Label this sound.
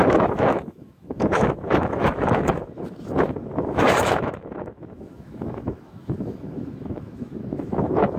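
wind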